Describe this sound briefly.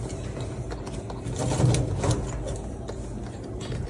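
Moluccan cockatoo rummaging and nibbling with its beak in wood-shaving bedding: irregular small clicks and crackles.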